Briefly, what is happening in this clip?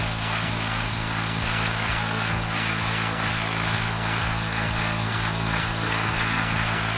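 Small airbrush compressor running with a steady hum, while a dual-action gravity-feed airbrush hisses as it sprays paint.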